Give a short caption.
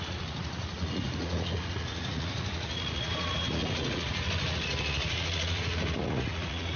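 City road traffic.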